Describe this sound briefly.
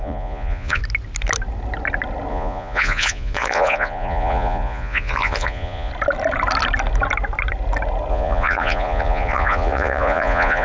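Underwater sound through a submerged camera: water gurgling and sloshing against the housing, with irregular sharp clicks and pops over a steady low hum.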